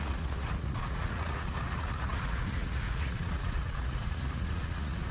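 Wind buffeting a helmet-mounted camera's microphone during a downhill ski run, mixed with the steady hiss of skis sliding over packed snow.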